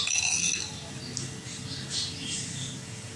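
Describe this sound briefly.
Spoon clinking against a bowl while a spice marinade is mixed.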